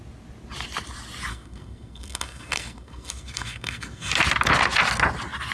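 Paper pages of a picture book rustling and crinkling as the book is handled and a page is turned, with scattered sharp clicks from about one and a half seconds in and a thicker rustle near the end.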